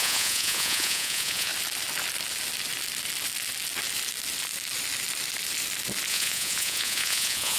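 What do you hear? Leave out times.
Broccoli and capsicum frying in oil in a small pan on campfire coals.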